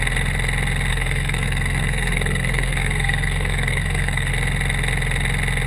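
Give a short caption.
Briggs & Stratton World Formula kart engines, four-stroke singles, idling steadily.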